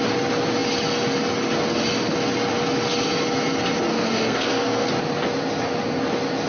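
Steady machine hum and hiss with one constant tone, and soft high swishes about once a second that fade a little about four and a half seconds in.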